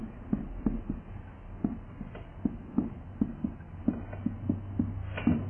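Dry-erase marker squeaking and tapping on a whiteboard as a word is written: a quick run of short strokes, about two or three a second, with the loudest stroke near the end.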